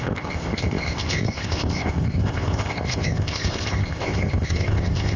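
Open safari jeep driving over a rough dirt track: a steady low engine and road rumble with constant rattling and knocking as it bounces over the ruts.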